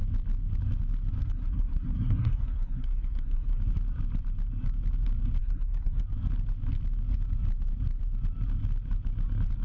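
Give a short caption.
Steady low rumble of a vehicle travelling on a dirt road, wind buffeting the microphone and tyre noise on the gravel, with faint ticks of grit throughout.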